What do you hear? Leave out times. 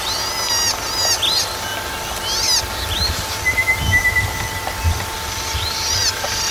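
Small birds calling in the bush.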